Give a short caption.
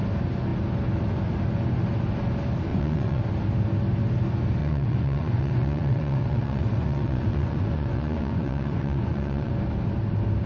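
Tugboat's diesel engines running steadily under load while pushing a loaded scow barge: a loud, low, even drone with a steady hum above it.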